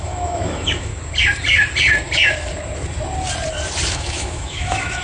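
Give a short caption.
Birds chirping.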